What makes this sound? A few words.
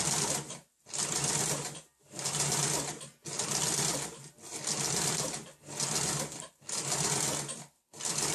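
sewing machine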